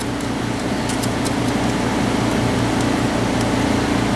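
A steady low machine hum, with a few faint light metallic ticks as a small retaining nut is fitted by hand onto an engine case.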